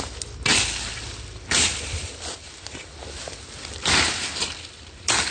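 Footsteps crunching through tall dry grass and weeds, four loud steps at an uneven pace of roughly one a second, with rustling between them.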